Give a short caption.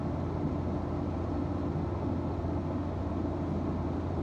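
Diesel engine of a Hokuto limited-express railcar running steadily under way, heard from inside the passenger cabin as a constant low drone with running rumble.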